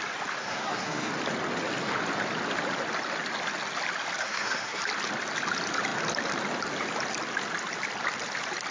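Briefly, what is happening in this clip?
Shallow mountain stream rushing steadily over pebbles.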